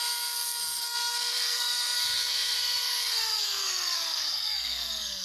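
Small high-speed rotary tool cutting the leads of a bridge rectifier on a circuit board, running with a steady high whine. It is switched off about three seconds in and spins down, its pitch falling away.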